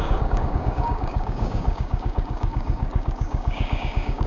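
Motorcycle engine running steadily at low revs, an even, regular beat of firing pulses.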